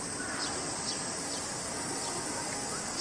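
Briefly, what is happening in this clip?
Steady high-pitched drone of a summer cicada chorus, with short high chirps scattered through it.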